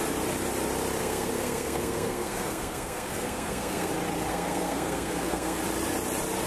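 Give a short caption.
Indoor rental go-kart engine running flat out, heard from on board, its pitch wavering up and down as the kart accelerates and slows through the corners, over a steady rush of noise.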